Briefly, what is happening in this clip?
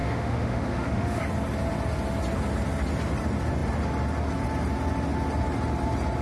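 Road milling machine at work: its engine runs steadily while the cutting drum grinds up the asphalt surface, with a steady whine over the rumble.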